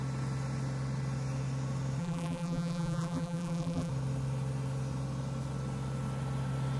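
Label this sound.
excavator engine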